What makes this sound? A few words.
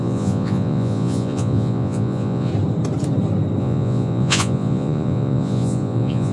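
room tone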